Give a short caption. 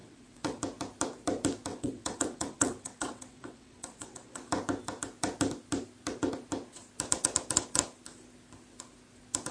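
Long fingernails tapping on a wooden tabletop.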